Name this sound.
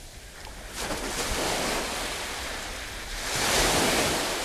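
ocean waves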